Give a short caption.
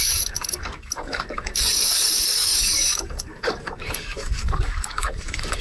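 Conventional jigging reel being cranked by hand, its gears and ratchet whirring and clicking.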